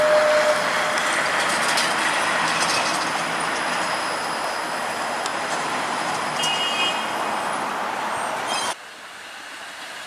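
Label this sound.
streetcar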